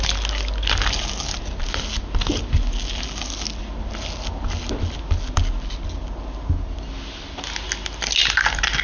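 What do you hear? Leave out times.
Silicone spatula working choux pastry dough with egg in a glass bowl: irregular wet, sticky slapping and smacking as the dough is folded.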